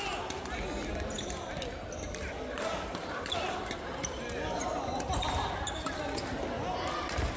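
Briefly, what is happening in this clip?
Badminton rally sounds in a large gym: sharp racket-on-shuttlecock hits and thuds of players' feet on the wooden court, scattered irregularly, with chatter and calls from players echoing in the hall.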